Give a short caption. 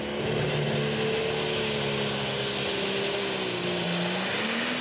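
Cummins diesel pulling truck running flat out as it drags a pulling sled.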